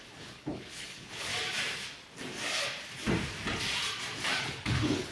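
Aikido training uniforms swishing and rustling during an ikkyo wrist-grab technique. A heavy thump about three seconds in as the partner is taken face-down onto the foam mats, and another thump about a second and a half later as she is pinned.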